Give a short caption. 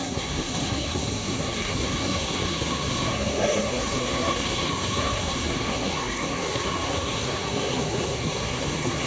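Train running on the line at a railway station.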